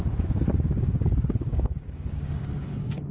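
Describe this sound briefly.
Wind buffeting and road noise from a moving car, loud through an open side window.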